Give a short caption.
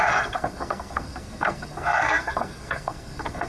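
Threaded steel drill-pipe sections, freshly oiled, being screwed together by hand.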